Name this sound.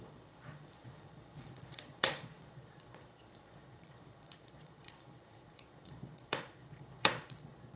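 wood fire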